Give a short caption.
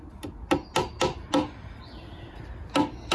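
Claw hammer striking a nail into a softwood (pine) door frame.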